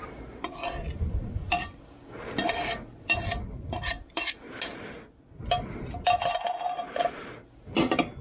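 Metal fork scraping and tapping fried rice out of a nonstick frying pan into a glass container: a run of sharp clinks and scrapes, several with a short ringing tone from the pan. About seven and a half seconds in comes the loudest clatter, as the pan is set down on the table.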